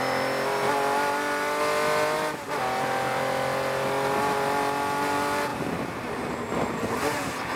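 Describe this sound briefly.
Tojeiro Jaguar's Jaguar XK straight-six racing engine heard from the open cockpit at full race speed, climbing in pitch and dropping at each of several upshifts.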